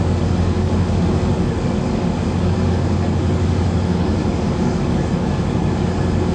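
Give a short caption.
Towboat's diesel engines running steadily while it waits in the lock chamber: a continuous low hum with a few steady tones above it.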